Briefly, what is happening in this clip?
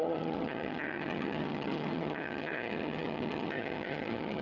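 Lionel O-gauge passenger cars rolling on three-rail track.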